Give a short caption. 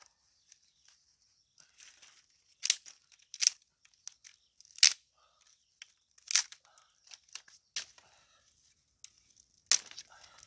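Dry sticks being snapped for firewood: about six sharp cracks, irregularly spaced, with light rustling and crackling of twigs between.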